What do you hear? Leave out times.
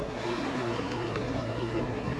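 Sea waves washing and breaking against rocks, with wind buffeting the microphone.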